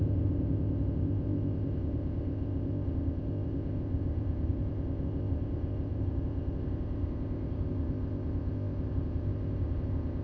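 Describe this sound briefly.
Steady cabin drone of a Boeing 737-800 in flight, heard from a seat by the wing: a loud low rumble of its CFM56-7B turbofan engines and airflow, with several steady whining tones above it.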